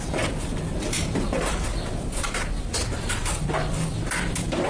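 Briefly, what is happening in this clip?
Irregular plastic clicks and light knocks as miniature circuit breakers in a distribution board are handled and worked on with a screwdriver.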